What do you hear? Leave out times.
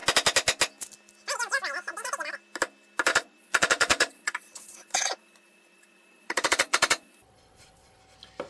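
Claw hammer driving small nails into a plywood board: about ten quick runs of light taps, one run per nail, with short pauses between while the next nail is set.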